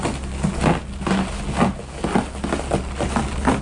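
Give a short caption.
Plastic stretch wrap on a boxed machine being cut and pulled away by hand, crinkling and crackling irregularly.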